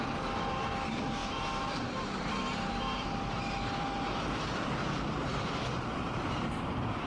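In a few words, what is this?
train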